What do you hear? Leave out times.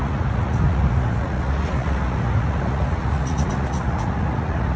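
Steady low road rumble of a moving car.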